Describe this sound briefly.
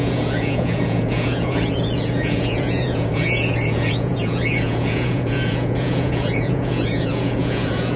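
Steady drone inside a Class 170 Turbostar diesel multiple unit, from its underfloor diesel engines and running gear.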